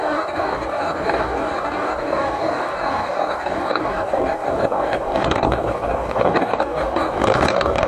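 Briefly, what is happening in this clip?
Model garden-railway locomotive running along its track.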